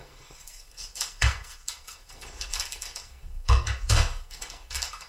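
Foil baseball-card pack wrapper rustling as it is handled and opened with scissors. There are sharp knocks on the wooden table, the loudest a pair about four seconds in as the scissors are set down.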